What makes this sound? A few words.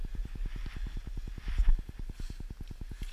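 dog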